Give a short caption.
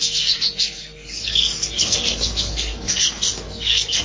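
A flock of budgerigars chattering and chirping continuously, with wings fluttering as birds fly about inside a wire flight cage.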